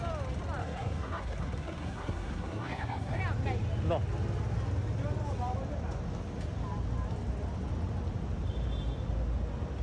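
Motorcycle engines of sidecar tricycles running in street traffic, a steady low rumble, with people's voices chattering over it.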